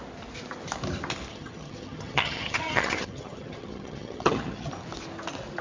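Table tennis rally: the celluloid ball is struck by rackets and bounces on the table in sharp clicks about once a second. There is a brief squeak around the middle and faint voices in the hall behind.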